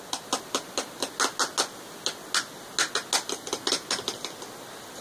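A quick, irregular run of sharp small clicks from the plastic lid of a jar of loose face powder as fingers work it. The clicks stop about four and a half seconds in.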